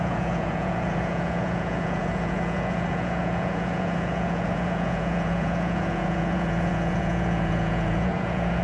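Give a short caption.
Bobcat S300 Turbo skid-steer loader's turbocharged diesel engine running steadily, its pitch shifting a few times as engine speed changes.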